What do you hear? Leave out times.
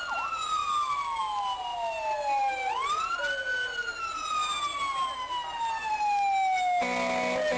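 Fire truck sirens wailing as the trucks pass, several overlapping, each rising quickly and falling slowly.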